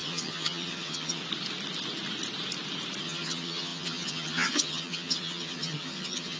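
Steady splashing and trickling of water from a small spouting garden fountain in a stone basin, with scattered light ticks and a short louder crackle about four and a half seconds in.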